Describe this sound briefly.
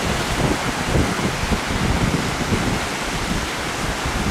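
Ocean surf washing onto a sandy beach, with wind gusting on the microphone.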